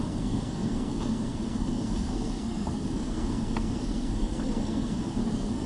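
Cabin noise of a Boeing 777-300ER taxiing slowly on the ground: a steady low rumble, with its GE90 engines at taxi idle.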